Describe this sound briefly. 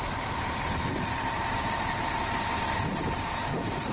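Concrete mixer truck's diesel engine running steadily as the drum turns to discharge concrete down the chute, with a steady whining tone over the engine noise.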